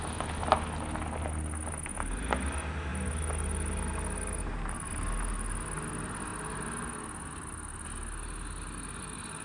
Am Adelsberg, Bad Berka, Germany - Quiet spaces beneath Paulinenturm, Bad Berka insects and drones.
Best listening with headphones.
Vibrant insects chorus, sirenes, air drones, rocks and vehicle engine, distant birds.
This location is beneath a tourist attraction "Paulinenturm".The Paulinenturm is an observation tower of the city of Bad Berka. It is located on the 416 metre high Adelsberg on the eastern edge of the city, about 150 metres above the valley bottom of the Ilm.
Recording and monitoring gear: Zoom F4 Field Recorder, LOM MikroUsi Pro, Beyerdynamic DT 770 PRO/ DT 1990 PRO.
Thüringen, Deutschland, 23 July 2020, ~14:00